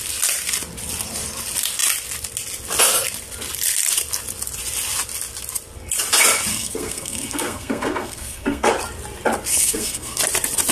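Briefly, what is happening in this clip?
Black plastic mailer bag and its clear packing tape being crinkled and torn open by hand: soft, irregular crackles and rips.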